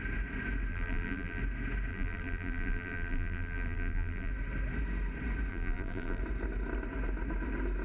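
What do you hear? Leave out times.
Dirt-track race car's engine running steadily, heard from inside the cockpit as the car pulls off and rolls along behind other race cars.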